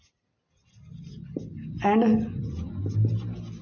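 Marker pen writing on a whiteboard: faint scratching strokes under a low background hum, starting about a second in after a moment of silence.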